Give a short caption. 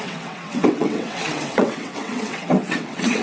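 Clattering and knocking of slab formwork being stripped: wooden planks and props knocked and pulled loose from under the concrete, with metallic clinks.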